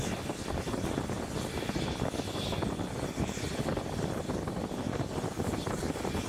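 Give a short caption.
Steam-hauled passenger train running along the line, heard from an open carriage window: a steady rumble of the wheels on the track.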